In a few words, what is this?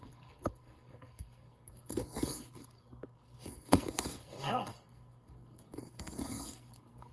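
knife chopping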